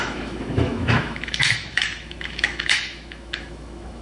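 A utility click lighter's trigger clicked over and over, a run of irregular sharp clicks with two loudest near the middle and end, while it is brought to a jar candle's wick; a soft low knock about a second in.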